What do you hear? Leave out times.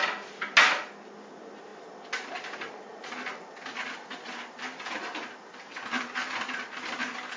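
Dishes and utensils being handled at a kitchen sink.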